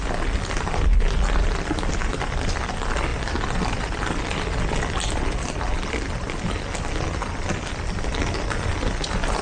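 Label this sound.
rain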